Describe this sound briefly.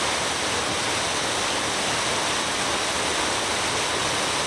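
Steady rushing noise of wind and water from a moving boat.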